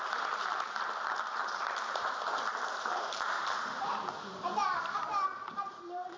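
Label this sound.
audience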